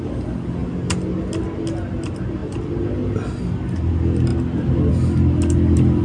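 Scattered clicks of a laptop's touchpad and keys being pressed while navigating on screen, over a steady low hum that grows louder in the second half.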